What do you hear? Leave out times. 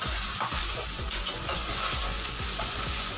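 Veg fried rice sizzling in a hot aluminium kadhai on a high gas flame while a metal spoon stirs it and lifts it from the bottom.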